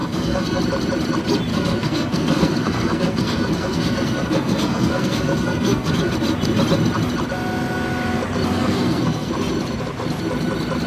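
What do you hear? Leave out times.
Jinka vinyl cutting plotter cutting sticker vinyl: its motors whir and whine steadily as the blade carriage and roller move, the pitch shifting now and then.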